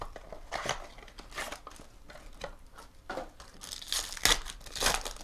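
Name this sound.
plastic wrapper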